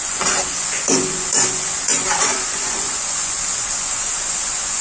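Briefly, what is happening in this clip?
Shredded potato deep-frying in oil in an iron karahi with a steady sizzle, while a perforated metal ladle stirs and scrapes against the wok.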